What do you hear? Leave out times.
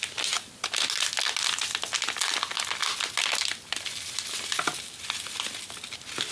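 Clear slime packed with fimo fruit slices being pressed, stretched and folded by hand, giving crackly bubble pops and sticky clicks in bursts.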